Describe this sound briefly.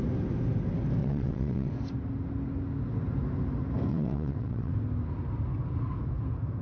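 BMW 325ti E46's 2.5-litre straight-six pulling hard, heard from inside the cabin over tyre and wind noise.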